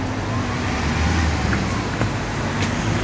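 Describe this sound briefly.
Road traffic passing.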